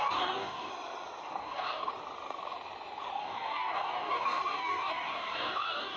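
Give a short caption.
ZD Racing Pirates 2 MT8 RC monster truck driven hard over dirt: its motor and drivetrain whine, rising and falling in pitch with the throttle, over a rough scraping of tyres.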